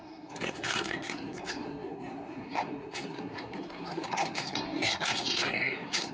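Scissors snipping through a sheet of paper, making a string of short, irregular snips with paper rustling between them.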